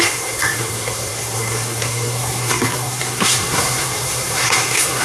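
A steady low electrical hum from a running Collins vacuum-tube transmitter and its small arc, growing a little louder about a second in as the transmitter is tuned, with scattered faint clicks.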